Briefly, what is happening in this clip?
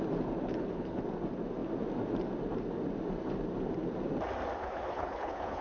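Steady road and engine noise heard from inside a moving vehicle on rain-wet pavement.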